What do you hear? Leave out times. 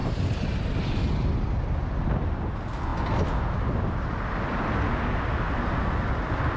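Wind rushing over the microphone of a camera on a moving bicycle, with the rumble of city traffic passing close: buses and cars.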